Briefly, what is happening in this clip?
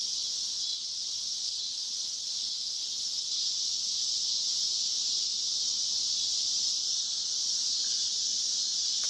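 A chorus of cicadas calling at full throttle: a loud, steady, high-pitched drone that holds without a break.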